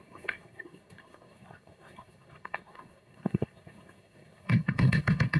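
Metal spoon scraping ground soybean paste out of a steel grinder jar into an enamel bowl, with scattered light clicks of spoon on metal. Near the end comes a quick, loud run of clinks and knocks as the spoon strikes the bowl.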